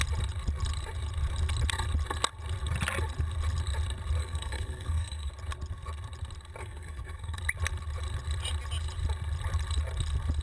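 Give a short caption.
Wind buffeting a handlebar-mounted action camera's microphone on a mountain bike descending a dirt singletrack: a loud, steady low rumble, with scattered knocks and rattles from the bike over bumps.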